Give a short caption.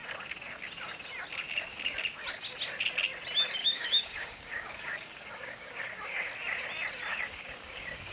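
Pond-edge chorus of frogs croaking and birds calling, thick with short repeated calls.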